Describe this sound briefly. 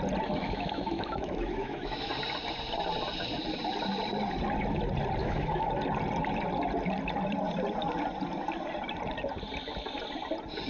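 Scuba divers' open-circuit breathing underwater.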